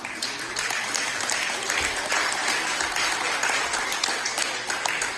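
A congregation applauding: dense, steady hand-clapping that thins out near the end.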